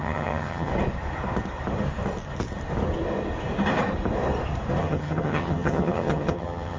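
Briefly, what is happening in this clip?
Electric commuter train running at speed, heard from inside the carriage: a steady rumble of wheels on the rails, broken by irregular clicks from the track.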